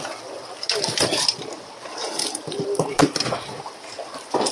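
Sharp knocks on a boat's deck as gear is handled: two loud ones about two seconds apart and a few fainter taps, over a steady hiss of wind and sea.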